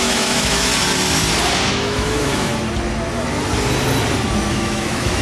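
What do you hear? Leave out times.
A 600 cubic inch ProCharger-supercharged, fuel-injected marine engine running on the dyno under a pull on 93-octane pump gas.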